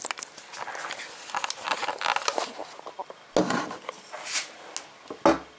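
Handling noise: rustling and scraping as the hand-held meter and camera are moved, with two sharp knocks, one a little past the middle and one near the end.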